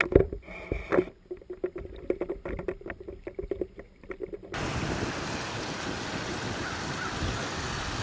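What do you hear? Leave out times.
Sound picked up underwater by a submerged camera: muffled, irregular knocks and clicks over a faint steady hum.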